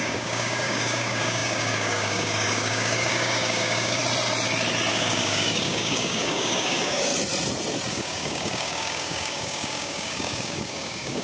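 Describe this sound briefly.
MTZ-80 tractor's four-cylinder diesel engine running steadily under load as it pulls a plough through the soil.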